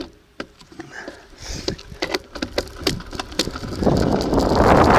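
A bicycle setting off on a loose gravel track: irregular sharp clicks and crunches, then from about four seconds in a rush of wind on the microphone that grows loud and steady as it gathers speed.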